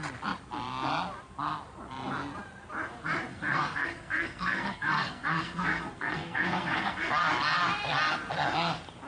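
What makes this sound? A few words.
poultry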